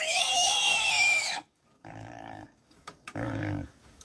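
A pig squeals loudly and shrilly, its pitch wavering, while shut in a wire cage on a scale being weighed. The squeal stops after about a second and a half, and two shorter, quieter low-pitched sounds follow.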